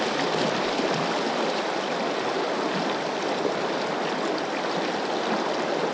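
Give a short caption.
River rapids rushing steadily around a wading angler, a dense even hiss of fast shallow water.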